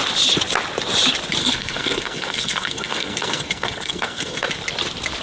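Iberian pigs foraging and moving about: a scattering of sharp cracks, the clearest about half a second in and then four in quick succession around the middle, over a faint rustle.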